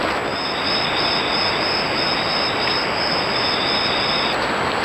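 An insect trills steadily in a high, pulsing tone for about four seconds and stops about a second before the end, over a steady background hiss. A few light rustles or clicks come near the end.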